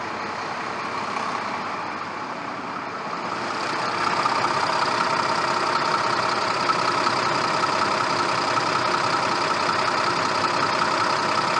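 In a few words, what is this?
vehicle engine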